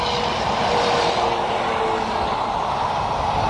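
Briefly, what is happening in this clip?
Highway traffic with a tractor-trailer coming along the near lanes: a steady rush of tyre and diesel engine noise.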